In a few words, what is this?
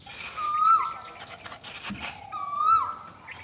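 birds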